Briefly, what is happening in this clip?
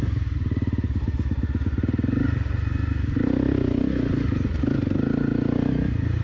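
Honda CRF250 Rally's single-cylinder 250 cc four-stroke engine, fitted with an aftermarket FMF PowerCore 4 exhaust, running under throttle on a dirt trail. The throttle eases off briefly a few times, and short rattles and knocks come from the bike bouncing over rough ground.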